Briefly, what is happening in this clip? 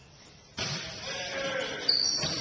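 A whistle blast tails off.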